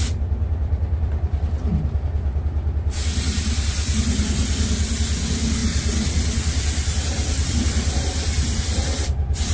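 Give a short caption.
Air spray gun hissing as it sprays rubberised anti-rust underbody coating, in long bursts broken by several short pauses, over a steady low hum.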